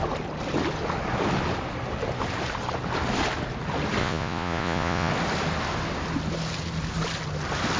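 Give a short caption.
A small watercraft's engine running steadily on open water, with water splashing against the hull and wind buffeting the microphone.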